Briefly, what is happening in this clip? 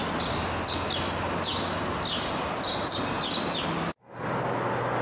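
Outdoor ambience: small birds chirping in quick repeated calls over a steady low background hum.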